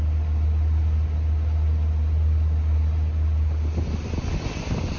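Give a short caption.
Motorboat under way.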